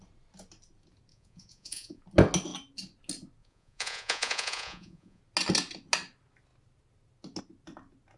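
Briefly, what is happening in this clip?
Small metal clicks and clatter of screws being taken out of a John Deere mower deck sheave's two-piece steel shell.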